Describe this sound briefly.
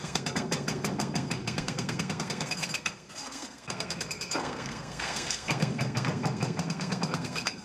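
Excavator-mounted hydraulic breaker hammering the reinforced concrete of a bridge deck, a rapid even pounding.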